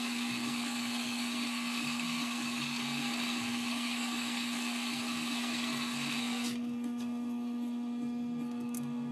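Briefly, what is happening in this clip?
Bridgeport vertical milling machine spindle running steadily while an end mill cuts an aluminium part.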